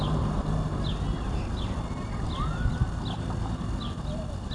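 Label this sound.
bird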